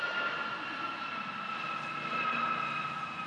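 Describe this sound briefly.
Jet engines of a large military transport aircraft flying low.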